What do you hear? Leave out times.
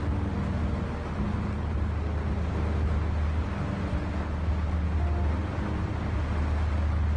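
Loud steady rush of wind and water on a boat under way, with a low rumble underneath.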